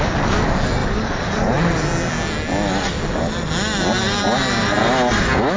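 Dirt bike engine revving up and down through the gears while riding a motocross track, the pitch rising and falling repeatedly and getting louder and quicker near the end.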